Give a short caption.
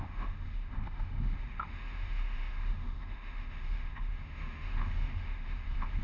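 Suzuki four-wheel drive driving along a rough sandy bush track: a steady low rumble from the vehicle, broken by several sharp knocks and rattles as it jolts over bumps.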